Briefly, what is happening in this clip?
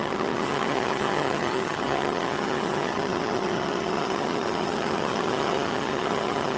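Paramotor engine and propeller running in flight.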